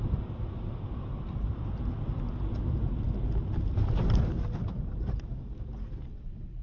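Car interior on a snowy highway: a loud, steady low rumble of tyres and wind. It swells to its loudest with rattling and knocks around three and a half to four and a half seconds in, as the car loses control and crashes, then eases off.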